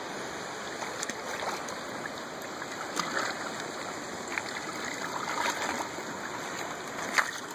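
Creek water cascading and rushing over rocks: a steady wash with a few brief splashes.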